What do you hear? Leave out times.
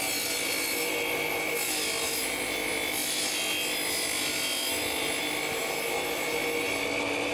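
Chop saw with a large wood-cutting blade spinning at speed and cutting into a wooden block, with a steady high whine over a hiss.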